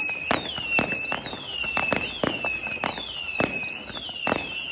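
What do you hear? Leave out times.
Fireworks display: a rapid, uneven run of bangs and crackling bursts.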